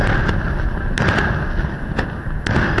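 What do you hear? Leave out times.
A star mine fireworks barrage: aerial shells bursting in rapid succession, many bangs close together.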